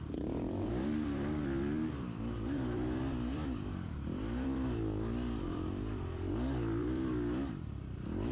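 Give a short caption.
Dirt bike engine under hard racing throttle, revving up and falling back over and over as it shifts and slows between sections.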